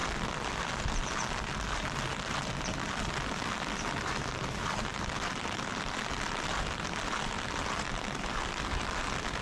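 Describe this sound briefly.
Heavy rain falling steadily, a dense patter of drops on hard surfaces.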